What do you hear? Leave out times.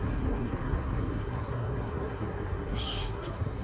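Honeybees buzzing steadily around an open hive of bee-covered frames.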